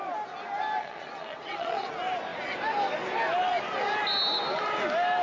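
Many voices shouting over one another: wrestling spectators and coaches yelling encouragement, a loud unbroken crowd of voices. A brief high tone cuts through about three-quarters of the way in.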